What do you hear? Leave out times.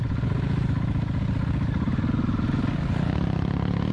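Enduro dirt bike engine running under load on a trail, its pitch rising and falling as the throttle is worked.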